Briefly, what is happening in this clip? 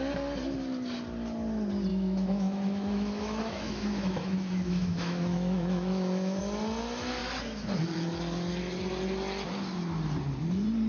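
Hillclimb race car engine at full throttle, growing louder as it approaches and passes.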